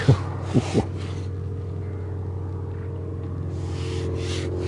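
A steady low drone made of several held tones, slowly growing louder over the last couple of seconds. Near the start a brief falling sound and two short taps come through on top of it.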